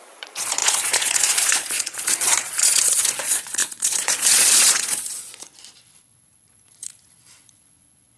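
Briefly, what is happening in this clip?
Paper pastry bag being crinkled and torn open by hand, in bouts.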